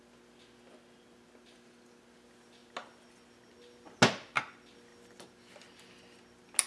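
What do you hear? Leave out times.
A few scattered clinks and knocks of tools and chainsaw parts being handled and set down on a workbench.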